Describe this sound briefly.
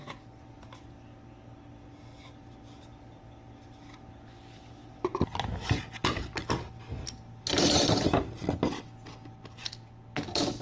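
Steel bar clamps with wooden screw handles being set and tightened on a glued paddle handle. A few light metal clicks come first.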